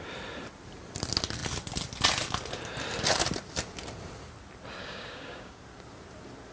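A foil trading-card pack is torn open and crinkled: a crackly run of tearing lasting about three seconds, loudest in the middle. A softer rustle follows as the cards are slid apart in the hands.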